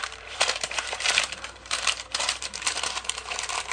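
Clear plastic packaging bag crinkling and rustling in irregular crackles as hands handle it and pull small nail-product bottles out of it.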